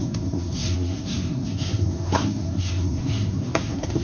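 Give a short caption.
Whole cloves and green cardamom pods sizzling in hot ghee in a steel pot.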